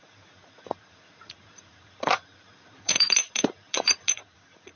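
Dishes clinking and knocking as they are handled: a couple of light single clinks, a louder knock a little after two seconds, then a quick run of about six sharp clinks near the end.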